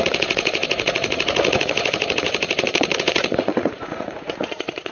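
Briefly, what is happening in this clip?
Paintball markers firing rapid streams of shots.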